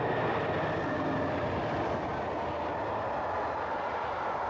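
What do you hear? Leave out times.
MLW diesel locomotives hauling a container freight train pass close by with their engines running.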